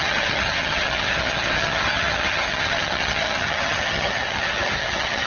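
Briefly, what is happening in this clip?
Honda XR250's single-cylinder four-stroke engine running at a steady cruise while riding, mixed with wind rushing over the microphone.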